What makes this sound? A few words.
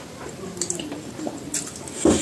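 rooster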